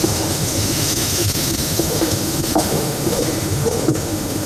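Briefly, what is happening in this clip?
Hot oil sizzling in a frying pan as fried pointed gourd (potol) pieces are lifted out with a metal spatula, with scattered clicks and scrapes of the spatula on the pan.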